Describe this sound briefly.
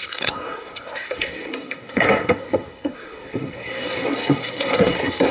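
A few sharp plastic clicks and knocks as a Garmin 45dv fish-finder unit is handled.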